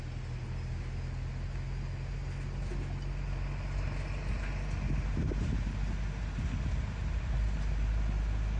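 Steady low road rumble of a moving car heard from inside the cabin, with a few uneven low surges in the second half.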